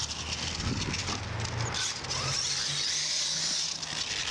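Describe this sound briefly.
HPI Savage Flux brushless electric RC monster truck running on 6S LiPo batteries across grass. Its high motor whine swells and fades repeatedly as the throttle comes on and off.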